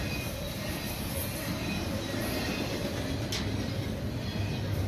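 Double-stack container well cars of a freight train rolling past: steady rumble of steel wheels on the rails, with faint high wheel-squeal tones. A single sharp click comes about three and a half seconds in.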